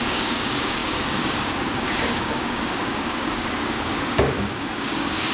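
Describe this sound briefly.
Water spraying steadily from a handheld hose sprayer onto a wet dog and the stainless steel tub, a continuous hiss of spray.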